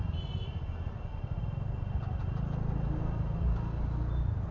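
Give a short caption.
Motor scooter running along a city road, a steady low rumble of engine and wind.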